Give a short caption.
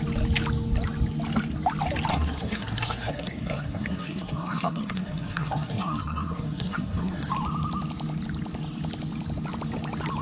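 Water gurgling and lapping against a boat hull, over a steady low hum, with scattered faint splashy ticks and a few short chirps.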